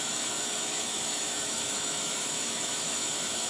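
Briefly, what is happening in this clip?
Steady hiss with a faint hum: a television playing a silent stretch of VHS tape between trailers.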